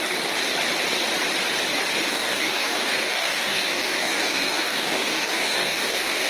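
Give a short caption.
Waterfall pouring down a rock face into a pool, a steady rushing of water with no break.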